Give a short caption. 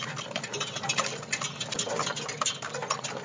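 Horse-drawn cart moving along a stony dirt road: the horse's hooves clip-clopping, with the cart's wheels and shafts rattling in a steady run of clicks and knocks.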